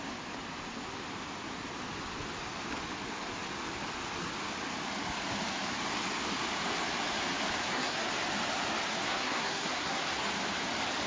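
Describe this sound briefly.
Rushing water of a small hillside stream cascading down a rocky gully in little waterfalls.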